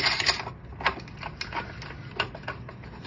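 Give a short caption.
Metal burr carrier of a coffee grinder clicking, rattling and scraping against the grinder body as it is fitted and turned into place by hand.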